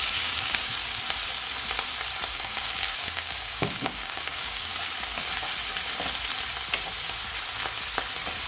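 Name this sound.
frying vegetables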